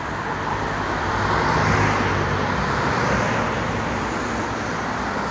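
Road traffic: a car passing on the street, its engine and tyre noise swelling to a peak about one and a half seconds in and then easing.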